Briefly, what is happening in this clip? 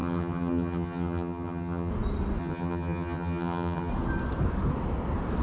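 Steady road and traffic noise heard while riding a fat-tire e-bike: a continuous rumble, with motor vehicles passing now and then.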